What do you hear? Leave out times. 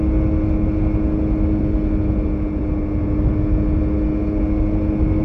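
Aprilia SR 125 two-stroke scooter engine, bored out to 172 cc with a Malossi kit, running loud under way.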